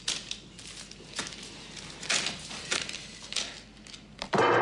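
Paper rustling in a series of short strokes as the pages of bound notebooks are handled and leafed through, with a short, louder sound near the end.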